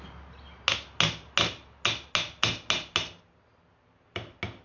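Hammer tapping a steel pin through the holes of a hitch-receiver bar, metal on metal: eight even strikes about three a second, a short pause, then three quicker taps. The pin is a tight fit.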